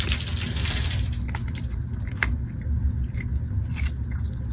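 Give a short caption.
A Pomeranian puppy chewing and crunching a hard cookie, a run of small crackly crunches.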